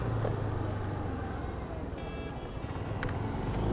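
Motor scooter being ridden along the road: a steady low engine hum with wind and road noise, easing slightly around two seconds in. A short faint high tone sounds briefly at the same point.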